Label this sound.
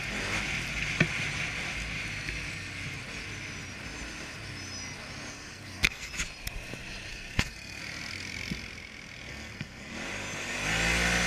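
ATV engine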